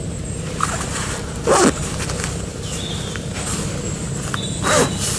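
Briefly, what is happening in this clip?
Close rustling and scuffing of someone moving beside the camera on a leaf-littered woodland floor.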